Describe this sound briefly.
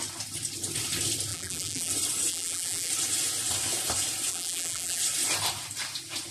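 Kitchen tap running steadily into a stainless steel sink as artichokes are rinsed under the stream. A few light knocks come through as the wet artichokes are handled and set into a plastic tub.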